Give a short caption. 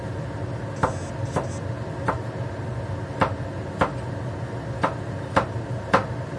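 Chinese cleaver chopping garlic on a cutting board.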